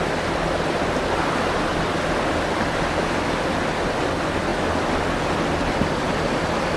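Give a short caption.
Steady rushing noise of wind and open water, with a low steady hum beneath; no distinct whale blow stands out from it.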